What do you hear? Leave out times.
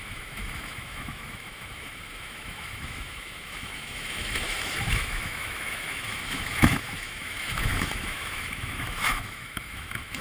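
Whitewater rushing around a creek kayak running a small rocky stream, with water washing over the spray skirt.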